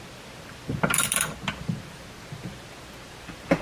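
Hand ratchet clicking in a short quick burst about a second in as a bolt is turned, with a few fainter metal clicks near the end.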